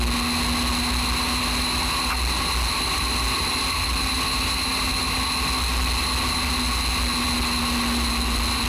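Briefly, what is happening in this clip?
Aston Martin DBR1 tribute race car's engine running hard at speed, heard from the open cockpit with wind rushing over the car, very loud.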